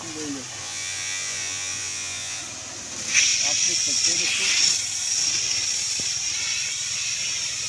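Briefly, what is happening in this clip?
Hose-fed pesticide spray lance hissing steadily as its nozzle atomises liquid into a fine mist.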